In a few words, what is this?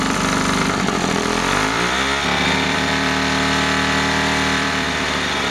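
outboard motor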